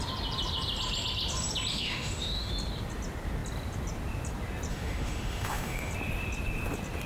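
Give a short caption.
Tropical rainforest ambience: insects droning in steady, unbroken tones over a constant background hiss.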